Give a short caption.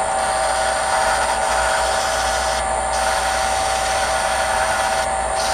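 Wood lathe running at a steady speed with a steady whine, while 120-grit sandpaper is held against the spinning stabilized oak pen blank, adding a faint hiss.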